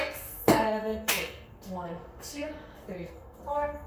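Three sharp hand claps within the first second and a half, with a woman's voice counting out line-dance steps through the rest.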